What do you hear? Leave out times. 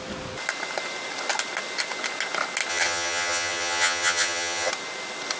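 Small sharp clicks and taps of a precision screwdriver working a screw in a plastic contour gauge.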